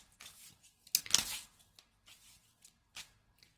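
A deck of tarot cards being shuffled by hand in an overhand shuffle: soft, scattered card slaps and rustles, the loudest cluster about a second in and a few more near the end.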